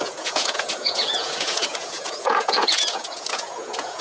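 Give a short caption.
Pieces of cut wood knocking and clattering as they are stacked and fitted into a charcoal kiln.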